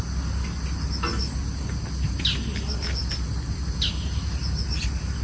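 Crickets chirping in short groups of about three high pulses, with a few brief bird chirps, over a steady low rumble.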